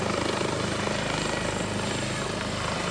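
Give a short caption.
Helicopter running on a superyacht's helideck, its engines and rotor giving a steady low hum with a thin, high, steady whine above it.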